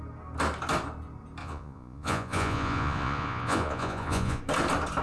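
Stern Lightning (1981) pinball machine in play: a dozen or so irregular sharp clacks and knocks from the ball, targets, flippers and solenoids, over a steady low hum.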